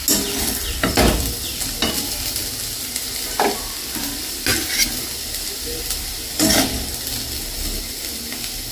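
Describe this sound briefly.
Grated potato fry (aloo bhaja) sizzling in hot oil in an aluminium kadai, nearly done, with a metal spatula scraping through it now and then.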